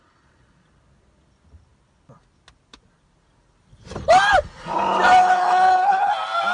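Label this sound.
scream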